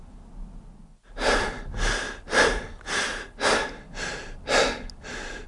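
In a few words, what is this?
breathing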